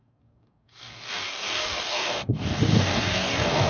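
Socket ratchet with an extension tightening a hose-clamp screw on a rubber intake duct, ratcheting in two long runs: the first starts about a second in, the second follows after a brief break.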